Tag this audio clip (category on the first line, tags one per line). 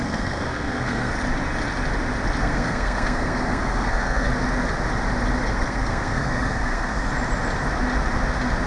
Soundscapes > Nature
data-to-sound
field-recording
phenological-recording
modified-soundscape
natural-soundscape
raspberry-pi
weather-data
alice-holt-forest
sound-installation
Dendrophone
nature
artistic-intervention
soundscape